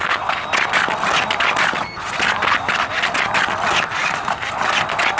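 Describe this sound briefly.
Cat's Meow cat toy running.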